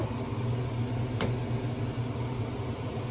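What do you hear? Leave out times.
Eggs cracked against the rim of a pot.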